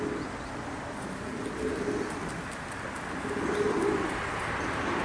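Maltese pigeons cooing: two low coos, one about two seconds in and another near four seconds.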